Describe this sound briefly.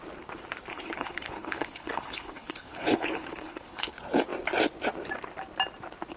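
A person chewing and biting food close to a clip-on microphone, with irregular crisp crunches and clicks, a few louder ones standing out.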